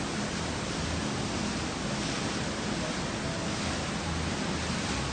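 Steady rushing noise of wind and water from a moving boat, with a low, uneven rumble of wind buffeting the microphone.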